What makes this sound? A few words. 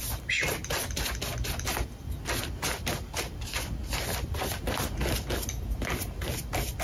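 paintbrush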